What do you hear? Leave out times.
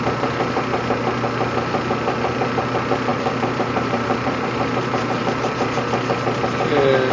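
Metal lathe running at high spindle speed: a steady motor and headstock hum with a fast, even pulse.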